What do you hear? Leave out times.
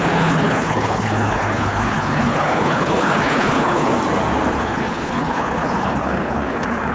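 A vehicle passing.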